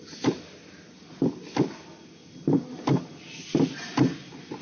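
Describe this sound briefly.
Hand-operated desk-type cold pressure welding machine being cycled.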